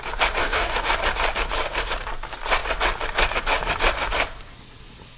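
Fresh green cabbage being shredded on a Pampered Chef mandoline slicer: quick, even scraping strokes, about five a second, as the half head is pushed back and forth over the blade. The strokes stop about four seconds in.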